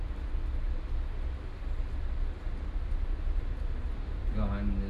Löhrrondell, Herz-Jesu Kirche, Koblenz, Deutschland - Löhrrondell 5
Binaural recording of the square. Fifth of several recordings to describe the square acoustically. Here a homeless guy who is sitting in front of the church is starting a monologue. Rainy days, the sound of cars on the wet street. Sometimes you hear the rehearsal of an organ.